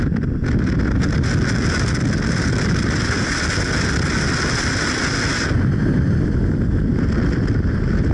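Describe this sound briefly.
Steady rumble and hiss of a moving vehicle, with wind noise, running unbroken; the higher hiss grows and fades in patches.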